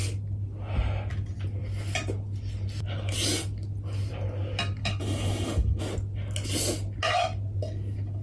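Spoon clinking and scraping in a frying pan as fried rice is eaten straight from the pan, with short noisy breaths between mouthfuls.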